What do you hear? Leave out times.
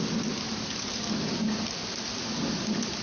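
250X horizontal flow-wrap packing machine running in automatic mode.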